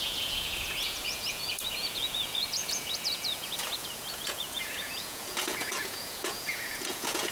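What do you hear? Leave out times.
Songbirds twittering.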